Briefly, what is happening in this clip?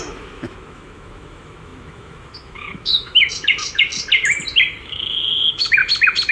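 Bird chirping: several runs of quick, falling high chirps.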